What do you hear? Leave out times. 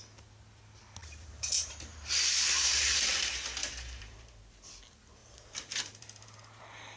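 Handling noise.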